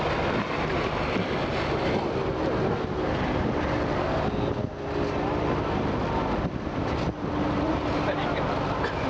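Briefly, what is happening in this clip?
Ferry's engine running steadily, a constant low hum under the rush of wind and water along the hull.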